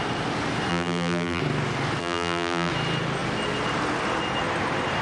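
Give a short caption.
Busy road traffic: a steady mix of motorbikes, a city bus and heavy lorries passing.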